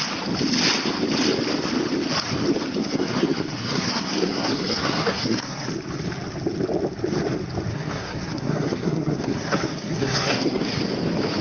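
Wind buffeting the microphone over water rushing and splashing along the hull of a small sailing dinghy under way, steady throughout with a few brief louder gusts or splashes.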